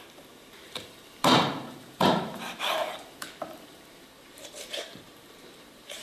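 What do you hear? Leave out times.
Meat cleaver chopping raw chicken on a wooden chopping board. Lighter, irregular cuts and knocks come first.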